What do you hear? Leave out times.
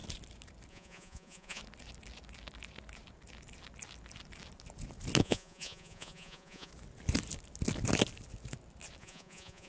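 Two prairie dogs gnawing kernels off a cob of white corn: a steady run of faint crunching clicks, broken by several louder crunches as kernels are bitten off.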